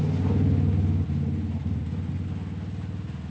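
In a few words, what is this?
engine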